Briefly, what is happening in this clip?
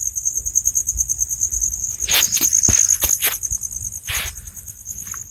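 Night insects trilling steadily at a high pitch with a fast pulse, with scattered short rustling crunches of footsteps in dry grass and leaves.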